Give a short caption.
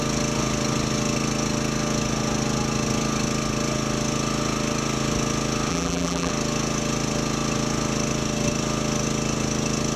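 Small engine of a towable boom lift's hydraulic power unit running steadily under load while the upper boom is raised.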